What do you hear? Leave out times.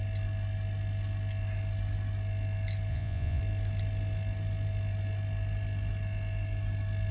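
A steady low hum that stays loud and unchanging throughout, with fainter steady tones above it. Small sharp clicks come now and then as the phone's parts and connectors are handled.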